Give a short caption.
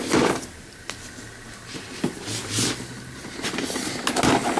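Cardboard figure box being handled and turned over.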